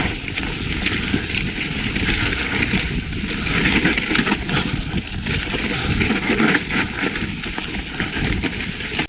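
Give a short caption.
Mountain bike descending a dry, rocky dirt trail: tyres crunching over loose dirt and stones, with the bike clattering and rattling over the bumps.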